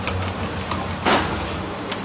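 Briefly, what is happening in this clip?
A few light clicks and knocks from tools being handled on a bare engine between compression-test readings, over a low steady hum.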